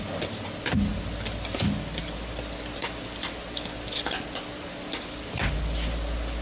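Soft clicks and snaps of trading cards being flipped through a stack in the hands: about a dozen, irregularly spaced. The loudest is a tap about five and a half seconds in.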